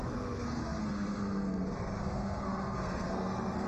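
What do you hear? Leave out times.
Compact dirt-track race car's engine at racing speed, heard from inside the cabin.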